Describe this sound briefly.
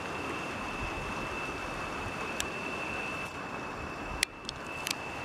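Steady rush of river water running over rocks and rapids, with a thin, steady high-pitched whine running through it.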